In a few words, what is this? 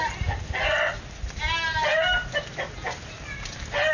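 chicken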